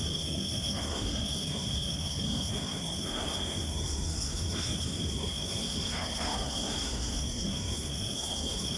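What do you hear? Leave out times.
Night-time insect chorus: a steady, high-pitched chirring that does not let up.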